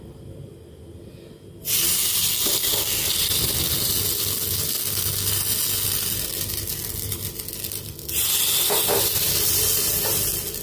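Spoonfuls of semolina and ragi batter sizzling as they hit a hot, lightly oiled appe pan: a hiss starts suddenly about one and a half seconds in, and a second one starts near eight and a half seconds in, fading toward the end.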